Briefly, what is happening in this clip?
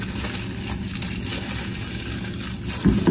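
Crinkling and crushing as a block of chocolate is broken up by hand.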